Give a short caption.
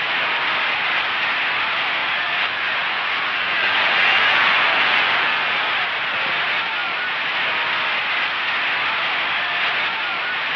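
Crowd noise from a large boxing audience.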